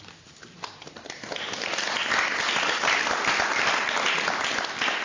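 Audience applauding: a few scattered claps at first, swelling into steady, full applause about two seconds in.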